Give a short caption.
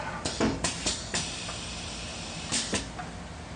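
Sock printing machine running.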